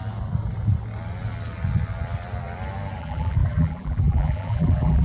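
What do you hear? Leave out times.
Twin-engine jet airliner on final approach, its engines running with a whining rush whose pitch bands waver as it comes nearer.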